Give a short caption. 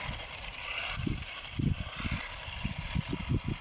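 Low, uneven buffeting on the microphone.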